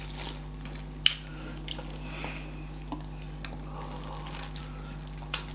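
Wet eating sounds of fufu and soup eaten by hand: a few scattered short clicks and smacks of mouth and fingers, the sharpest a little over a second in, over a steady low hum.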